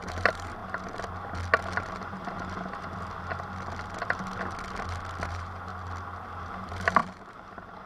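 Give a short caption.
Airflow rushing over the microphone of a camera mounted on a hang glider in flight, a steady wind noise.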